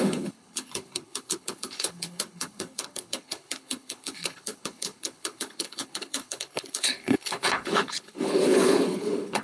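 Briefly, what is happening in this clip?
Small magnetic balls clicking and clattering against each other as sheets of them are pressed, slid and snapped into place by hand, with rapid runs of sharp clicks broken by several longer rubbing, scraping stretches.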